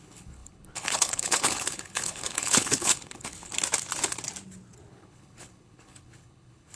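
Clear plastic wrapper of a baseball card rack pack crinkling and crackling as it is pulled open by hand, for about four seconds starting half a second in. The pack is tightly sealed and hard to open.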